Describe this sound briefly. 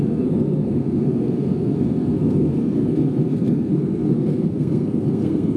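Steady roar of an Airbus A320-214's twin CFM56-5B turbofan engines and the rushing air, heard inside the cabin after takeoff.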